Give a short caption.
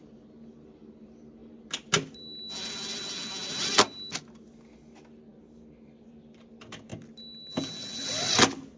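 Cordless drill/driver running in four short bursts as it drives the screws of a metal inverter cover, each run ending in a sharp click as the screw seats.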